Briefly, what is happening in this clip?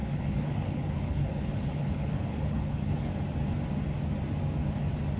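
Steady low background hum with an even hiss above it, unchanging throughout and with no distinct knocks or clinks.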